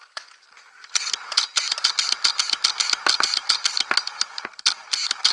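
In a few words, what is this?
paintball marker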